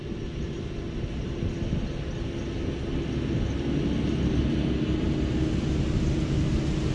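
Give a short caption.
Tractors and onion harvesting machinery running in a field, a steady engine rumble with wind buffeting the microphone.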